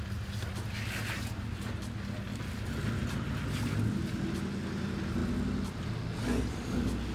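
A 79 series Toyota Landcruiser dual cab's V8 turbo-diesel running at low revs as the vehicle crawls over rocks into a creek crossing, rising slightly at times. It plays over the rush of the creek, with a few sharp knocks.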